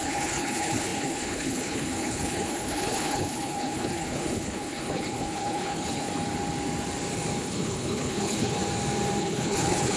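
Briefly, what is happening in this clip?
Jet airliner noise on the apron: a continuous rush with a steady high whine held throughout.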